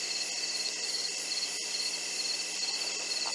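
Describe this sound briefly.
Night insect chorus of crickets and other insects: several steady high-pitched trills layered together, some with a fast even pulse, running unbroken.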